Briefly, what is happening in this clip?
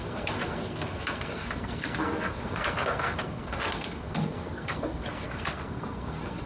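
Dry-erase marker squeaking and tapping on a whiteboard as a sentence is written out, in many short, irregular strokes.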